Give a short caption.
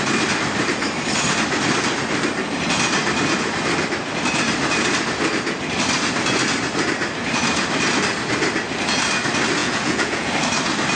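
Freight train of autorack cars rolling past: a steady rumble of wheels with a rhythmic clickety-clack over the rail joints, and a faint high squeal coming and going.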